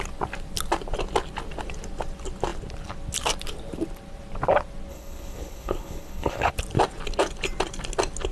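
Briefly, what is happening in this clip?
A person chewing a mouthful of food close to the microphone.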